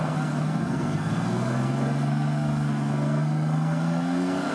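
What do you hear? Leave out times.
GAZ-69 jeep's engine revving hard under load as it ploughs through deep mud.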